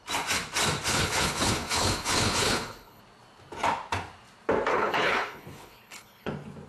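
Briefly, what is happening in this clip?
DeWalt cordless drill boring pocket holes into pine 2x4 boards.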